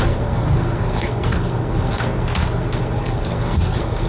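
Pokémon trading cards being flipped through by hand, one card slid behind the next: faint, irregular soft flicks of card stock, a few of them sharper.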